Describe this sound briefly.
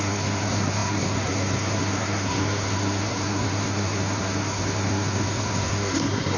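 Parked ambulance idling, a steady low mechanical hum that does not change.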